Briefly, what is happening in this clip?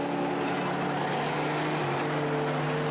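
Engines of race pickup trucks running under throttle on a dirt track: a loud, steady engine drone whose pitch stays fairly even.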